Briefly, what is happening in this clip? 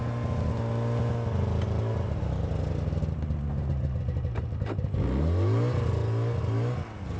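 Snowmobile engine running under load as it tows a cargo sled through deep snow, its pitch rising and falling with the throttle.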